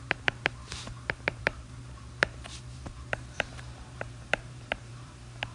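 Stylus tip tapping and clicking on a tablet's glass screen during handwriting: about fifteen sharp, irregular ticks, over a steady low hum.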